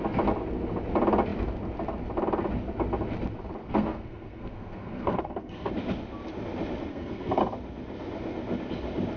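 Y2 diesel railcar running at speed, heard from inside the carriage: a steady rumble with irregular knocks of the wheels over the rails. A horn blast cuts off just at the start.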